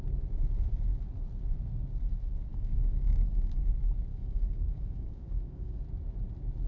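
Steady low road rumble inside a car's cabin while driving on a wet road, with a couple of faint clicks.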